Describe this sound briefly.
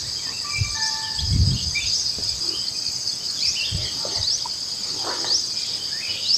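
Steady high-pitched chorus of insects.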